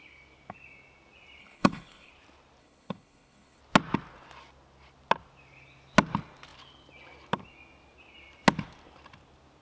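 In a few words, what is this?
axe batoning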